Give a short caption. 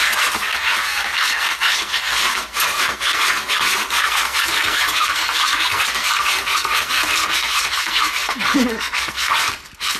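A cat digging and scratching in a plastic litter tray.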